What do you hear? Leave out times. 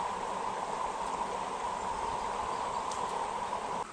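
Shallow forest stream running over rocks and a small cascade.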